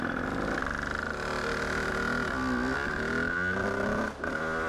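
Sherco 50cc two-stroke motorcycle engine and exhaust running at high revs under way, a loud buzzing note that dips about two and a half seconds in and picks up again.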